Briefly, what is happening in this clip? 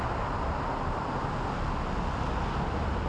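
Steady city traffic noise with a heavy low rumble, swelling now and then as vehicles pass.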